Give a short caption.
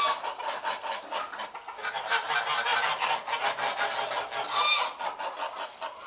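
Domestic poultry calling.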